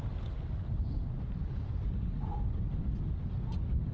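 Wind buffeting the microphone outdoors, a loud steady low rumble.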